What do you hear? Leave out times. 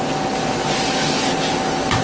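Soft handling of wet garnish on a wooden cutting board: two brief hissing rustles.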